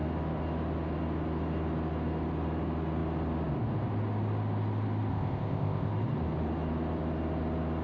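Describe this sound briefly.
Niftylift HR21D boom lift's engine running steadily.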